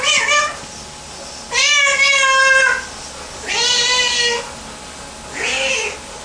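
Lynx Point Siamese cat yowling four times, the second yowl the longest and loudest and the last the faintest: one of her distressed meltdowns in the hours after a bath.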